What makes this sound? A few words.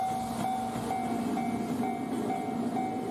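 freight train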